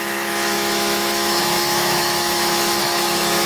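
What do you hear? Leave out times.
Steady, loud electrical hum-buzz with several fixed pitches from an energized home-built rig of a microwave oven transformer, which steps the voltage up, and a small electric pump.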